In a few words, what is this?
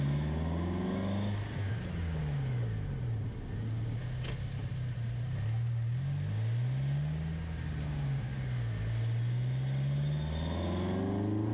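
car engine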